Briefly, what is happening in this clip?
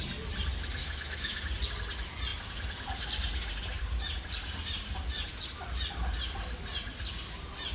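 Outdoor ambience of small birds chirping over and over.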